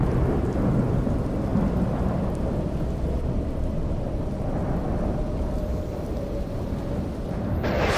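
Wind buffeting the microphone: an uneven low rumble with a faint hum in the middle for a few seconds, and a louder, brighter rush of wind noise about seven and a half seconds in.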